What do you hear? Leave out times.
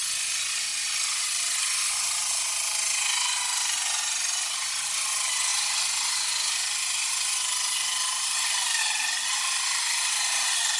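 Small sawmill ripping a teak plank lengthwise.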